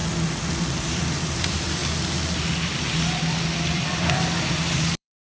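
Tuna steak sizzling on a grill: a steady hiss over a constant low hum. It cuts off to silence for a moment near the end.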